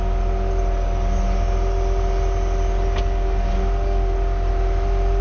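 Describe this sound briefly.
Cat 306 CR mini excavator running under working load as it digs and swings, with a steady whine over a low diesel rumble.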